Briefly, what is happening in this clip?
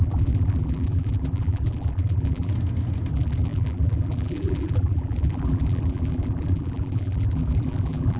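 Bristol K5G bus's Gardner five-cylinder diesel engine running steadily under way, a loud, even low drone with little change in pitch, heard from aboard the moving bus.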